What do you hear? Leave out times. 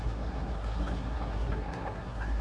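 Cabin drone of a Scania K360iB coach cruising on a highway.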